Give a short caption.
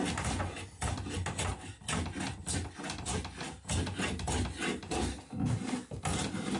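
Hand plane taking shavings off an oak knee clamped in a vise, stroke after stroke with the grain.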